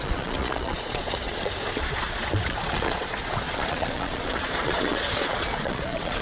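Water sloshing and splashing as a hippopotamus wades through shallow muddy water, with scattered small clicks.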